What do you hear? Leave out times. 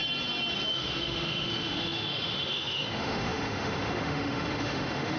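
Steady roaring noise of a gas burner under a wok of frying Manchurian, mixed with street traffic.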